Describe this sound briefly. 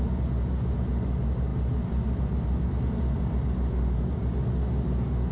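Bombardier Dash 8-Q200's Pratt & Whitney PW123 turboprop engines and propellers droning steadily, heard inside the cabin beside the wing: a loud, deep, even hum.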